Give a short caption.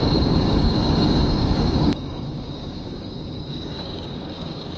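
Steady rumbling road and wind noise of a velomobile rolling at speed.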